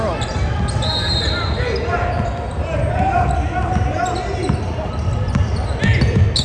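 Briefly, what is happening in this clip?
Basketball being dribbled on a hardwood gym floor, with sneakers squeaking and a steady chatter of players' and spectators' voices echoing around a large gymnasium.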